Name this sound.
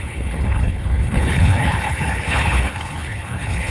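wind noise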